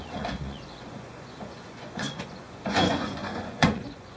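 Galvanised steel tubes of a homemade towbar kayak loader knocking and scraping against each other as the T-piece is fitted into the upright post. There is a knock at the start, a scraping rattle about three seconds in, and a sharp metallic clank just before four seconds.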